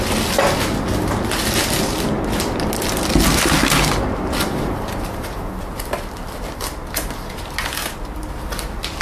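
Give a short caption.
Metal 3D-printer parts and their packaging being handled and packed into a box: irregular clunks, clicks and rustling.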